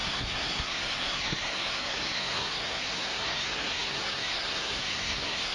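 Hurricane rain and wind making a steady, even hiss, with little of the microphone buffeting heard in the gusts either side.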